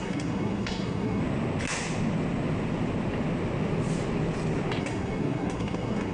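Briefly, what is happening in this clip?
Scattered metal clicks and clinks of hex keys and small steel parts being handled and bolts tightened on a stainless steel machine table, over a steady hum in the room.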